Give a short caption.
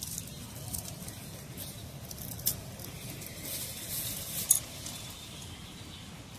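Fingers breaking apart charred roasted fish on a dry leaf plate: scattered crackling and tearing.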